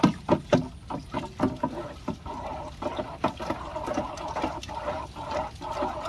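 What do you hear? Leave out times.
Water churning and sloshing in a plastic drum as a PVC pipe stirs dry hydroponic fertiliser into it to dissolve.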